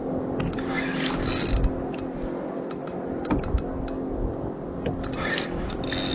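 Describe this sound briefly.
Spinning reel working against a large hooked fish on light line.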